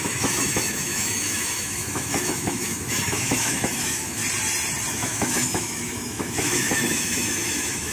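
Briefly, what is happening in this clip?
Indian Railways Purva Express coaches running past at speed a few metres away on the next track: a loud, steady rush of wheels on rails and moving air that lasts throughout.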